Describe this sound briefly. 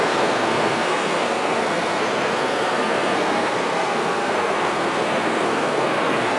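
Ocean surf breaking and washing up a flat sandy beach.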